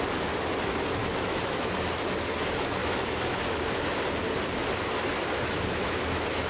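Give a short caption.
Boat engine running steadily under way, with water rushing past the hull and wind on the microphone.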